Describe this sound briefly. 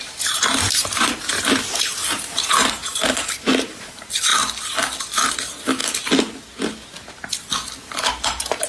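Hard clear ice being bitten and chewed.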